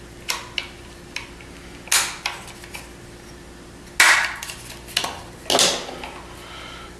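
Loc-Line plastic hose fitting being snapped onto its ball joint with assembly pliers: a string of sharp plastic clicks and snaps, the loudest about four seconds in.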